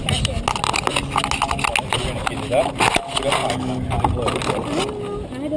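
Close handling noise: a flurry of sharp clicks, knocks and rubbing from hands on the plane-mounted camera as the RC plane is picked up and set down on the grass, settling down about halfway through, with faint voices behind.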